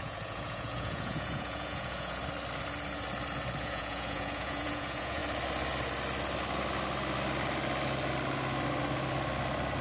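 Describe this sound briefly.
Belarus MTZ-82 tractor's four-cylinder diesel engine running steadily under load as it pulls a spring-tine cultivator through the soil.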